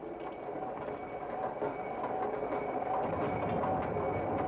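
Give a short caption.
Recorded railway train sounds: rolling stock clattering and rumbling.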